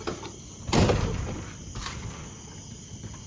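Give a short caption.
A room door being unlocked and opened.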